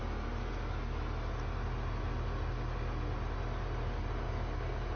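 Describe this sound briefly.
A steady low mechanical hum with a haze of noise, like a fan or motor running, unchanged throughout.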